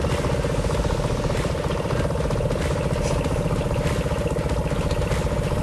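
Boat's outboard motor running steadily at idle, a low, evenly pulsing engine hum.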